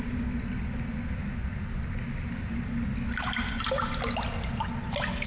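Cave ambience: a faint, steady low rumble, joined from about three and a half seconds in by a quick run of water drips plinking into a pool.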